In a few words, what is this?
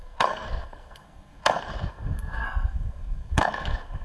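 pistol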